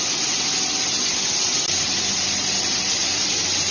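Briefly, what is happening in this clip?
Fortified-rice-kernel plant machinery, driven by electric motors, running steadily.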